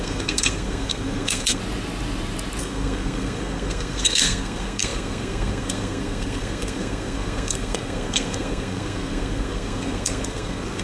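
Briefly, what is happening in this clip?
Scattered light clicks and small clatters of plastic model-car parts being pried loose, handled and set down.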